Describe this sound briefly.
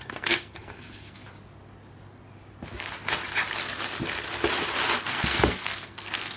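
Cardboard parcel being handled and opened: scattered taps, scrapes and rustles over a faint steady hum.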